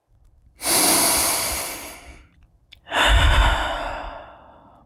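A person breathing heavily: two long, breathy sighs about two seconds apart, each fading away. The second has a low rumble of breath blowing on the microphone.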